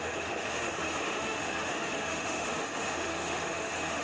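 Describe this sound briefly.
Truck-mounted borewell drilling rig running steadily while drilling, its engine and air compressor a constant drone, with the hiss of air blasting water and cuttings out of the borehole mouth.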